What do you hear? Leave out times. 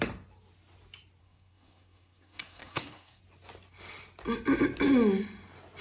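A deck of tarot cards shuffled by hand.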